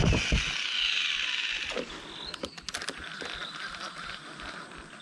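Fishing reel during a cast: the spool whirs as line pays out, falling in pitch and fading over about two seconds. A sharp click comes about two and a half seconds in, then a faint steady whir as the reel is wound in.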